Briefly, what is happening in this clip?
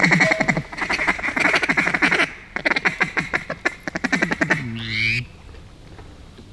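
Hunters' duck calls blown in runs of rapid quacking and chattering.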